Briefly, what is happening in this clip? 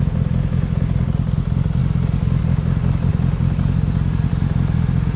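Motorcycle engine idling steadily.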